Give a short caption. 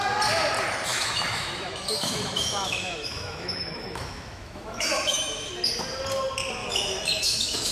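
Basketball game play on a hardwood gym floor: a ball bouncing with repeated sharp knocks, mixed with voices from players and spectators, all echoing in the gymnasium.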